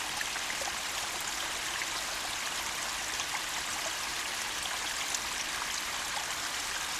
Garneliai, Lithuania, beaver dam
microphones on the beaver dam
26 November 2021, 15:10